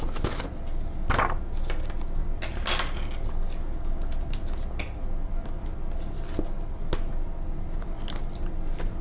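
Scattered clicks, taps and rustles of things being handled close to the microphone, over a steady low hum.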